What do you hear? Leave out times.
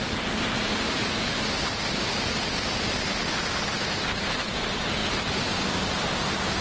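DJI Flamewheel F550 hexacopter's six motors and propellers running steadily in flight, a droning hum under a loud rushing noise, heard from the camera mounted on the craft.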